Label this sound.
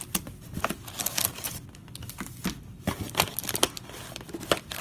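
foil wrapper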